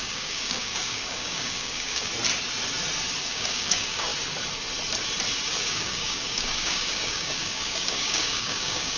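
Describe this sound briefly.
Syrup bottle filling and capping machine running.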